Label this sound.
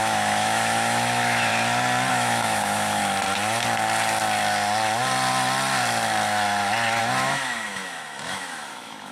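chainsaw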